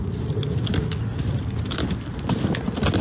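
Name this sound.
footsteps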